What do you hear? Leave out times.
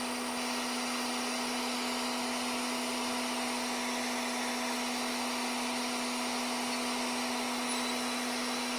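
Truck-mounted borewell drilling rig running steadily, its engine note held high over a loud rushing hiss while water and cuttings are flushed out of the bore.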